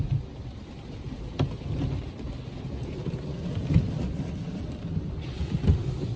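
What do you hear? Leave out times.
Car wash tunnel equipment heard from inside the car.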